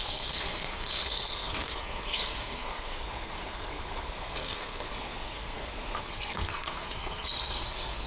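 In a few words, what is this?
electric whisk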